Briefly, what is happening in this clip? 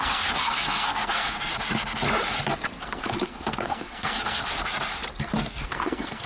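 Hand scrub brush scrubbing a plastic bath pan with soapy water, in irregular bursts of rubbing strokes.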